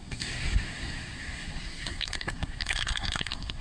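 Water heard through a camera held underwater: hissing bubbles and gurgling, then a cluster of sharp splashing crackles in the second half as the camera nears and breaks the surface. Two dull thumps are heard, about a second in and again near the end.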